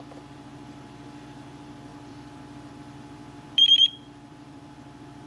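RadioMaster TX16S transmitter giving a quick run of about four short, high beeps about three and a half seconds in, as its scroll wheel is turned through the menu. A steady low hum runs underneath.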